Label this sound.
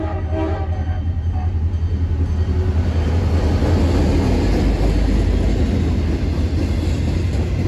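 train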